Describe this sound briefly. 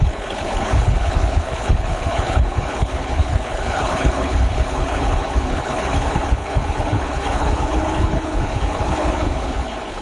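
Mitsubishi 4D56 four-cylinder diesel engine held at raised revs at the injection-pump lever, running smoothly at this speed; its rough shaking and misfire show only at low revs.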